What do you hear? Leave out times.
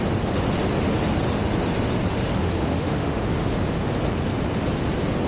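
Whitewater of the Starzlach mountain creek rushing over boulders and small falls in a narrow rock gorge: a steady, loud rushing noise that does not change.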